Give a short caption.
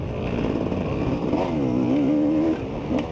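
Engine of an off-road race machine revving hard and easing off over and over as it accelerates, shifts and slows through the course.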